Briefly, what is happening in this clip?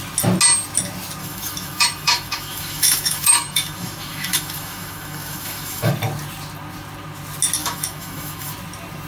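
Metal hand tools and plumbing fittings clinking and clicking as they are handled and fitted to a water pipe, in irregular sharp knocks.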